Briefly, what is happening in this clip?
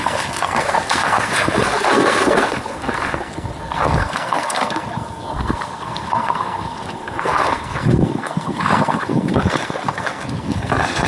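Water splashing and trickling in uneven surges, with scattered sharp knocks and clicks.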